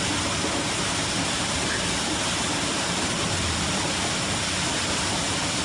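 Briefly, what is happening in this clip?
Running plastic bottle washing and recycling line: a steady, loud machinery noise of motors and moving water, without pause.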